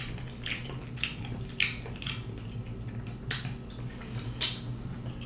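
A person eating rotisserie chicken by hand, with wet chewing and lip smacks that come as short, irregular clicks, a louder one about four and a half seconds in. A low steady hum runs underneath.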